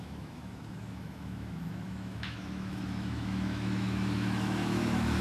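A motor vehicle's engine running steadily in the background, getting louder toward the end as it comes closer.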